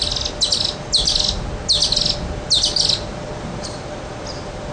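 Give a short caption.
Pied kingfishers calling.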